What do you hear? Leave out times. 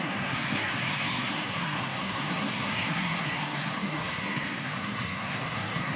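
Eurocopter AS332 Super Puma helicopter running on the ground with its rotor turning: steady noise from its twin turboshaft engines and rotor.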